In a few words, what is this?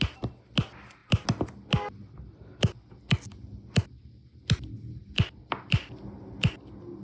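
diamond painting pen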